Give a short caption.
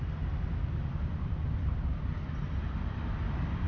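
Street traffic running steadily, with brief vehicle horn toots heard several times.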